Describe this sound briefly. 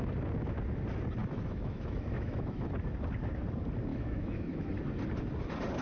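Loud, steady wind buffeting the microphone together with the running noise of a Bolliger & Mabillard floorless roller coaster train on its track.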